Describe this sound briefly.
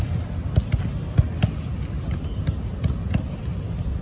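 Footballs being kicked and touched by several players on artificial turf.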